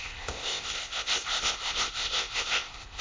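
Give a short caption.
Dry grass stalks being cut with a hand sickle and pulled into bundles.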